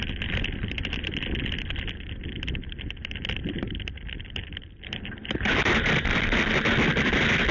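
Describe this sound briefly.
Mountain bike rattling down a rough dirt track, the camera picking up constant clatter, tyre noise and wind.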